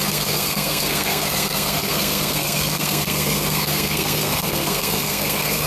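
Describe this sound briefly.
Running water: a steady trickling rush with a low steady hum beneath it.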